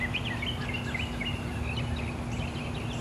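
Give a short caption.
Outdoor ambience.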